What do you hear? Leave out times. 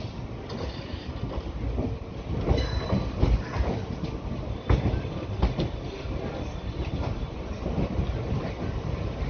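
Wheels of the 02834 Howrah–Ahmedabad SF Special passenger train clacking over the track as it runs, heard from a coach's open doorway.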